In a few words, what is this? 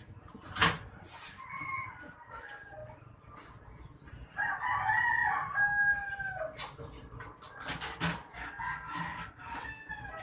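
rooster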